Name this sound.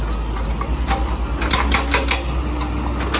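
hydraulic breaker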